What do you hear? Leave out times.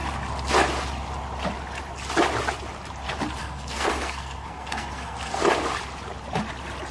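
Water being bailed out of a shallow muddy stream with a plastic bucket.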